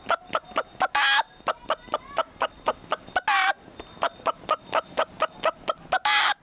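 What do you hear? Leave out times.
A boy imitating with his voice the cackle of a hen that has just laid an egg.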